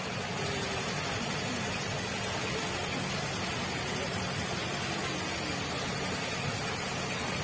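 Steady rushing noise with a few faint, brief pitched sounds over it.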